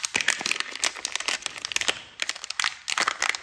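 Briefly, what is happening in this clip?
A soap bar's glossy printed wrapper crinkling densely as hands peel it open and pull it off the bar.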